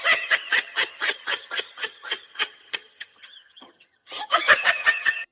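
A woman laughing in quick, rhythmic bursts: a giggling bout of about three seconds, then after a brief pause a second, shorter bout.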